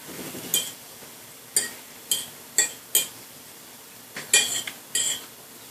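Metal forks clinking and scraping on ceramic plates: about ten short, faint clinks, irregularly spaced.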